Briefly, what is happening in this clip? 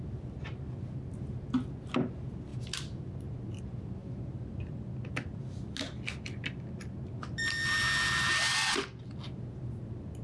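Scattered light clicks and taps.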